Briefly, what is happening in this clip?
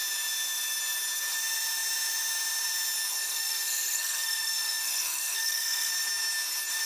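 Table-mounted router running steadily with a high-pitched whine while thin birch strips are fed past its bit.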